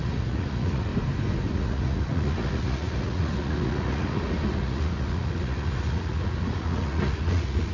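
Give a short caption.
Loaded coal hopper cars of a unit coal train rolling past below.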